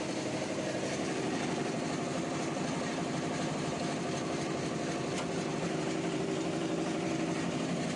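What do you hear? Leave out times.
Roasted peanut peeling and splitting machine running steadily. Its motor hums under a dense rattle of split, peeled kernels being thrown out onto the steel tray.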